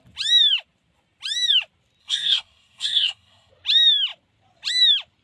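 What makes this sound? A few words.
kitten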